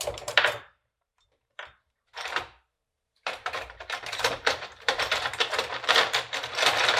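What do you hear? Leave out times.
Rapid clicking and rattling of a USB-C laptop dock's casing and circuit board being worked by hand, the board stuck in with double-sided tape.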